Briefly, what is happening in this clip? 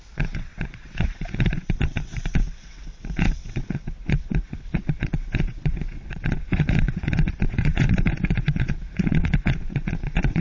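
Wind buffeting the microphone of a camera skiing downhill, mixed with the scraping and chatter of skis on packed snow, rising and falling with the skier's speed and turns.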